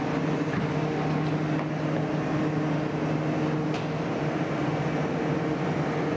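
Steady, loud mechanical drone: a low hum with a rushing noise over it, like a ventilation fan or a running engine, with one light click about three and a half seconds in.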